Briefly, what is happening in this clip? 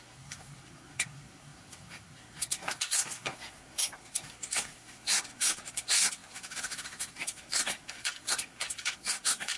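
Workbench handling noises: scattered knocks, taps and rubbing as clay and wooden blocks are moved about.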